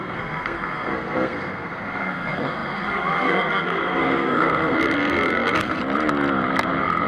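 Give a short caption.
Honda CRF 250 single-cylinder four-stroke motocross engine heard onboard under race throttle, its pitch rising and falling again and again as the rider opens and closes the throttle through the gears. Steady wind noise runs under it, with a few sharp clicks.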